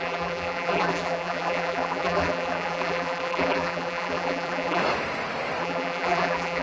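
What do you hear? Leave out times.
JR West KiHa 120 diesel railcar running on jointed track.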